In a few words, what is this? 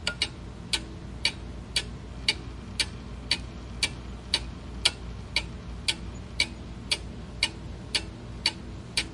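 ticking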